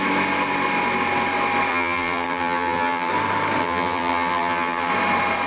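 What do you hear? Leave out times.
Electric motor of a 1966 Powr-Kraft radial arm saw driving a bit on its 3450 RPM drill spindle, boring holes in wood.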